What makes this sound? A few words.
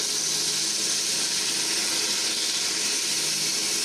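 lathe sanding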